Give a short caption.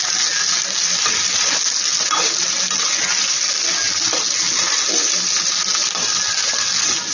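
Cut okra sizzling steadily as it fries in oil in a metal kadhai, stirred with a steel ladle that scrapes the pan now and then. The okra is being fried until it browns.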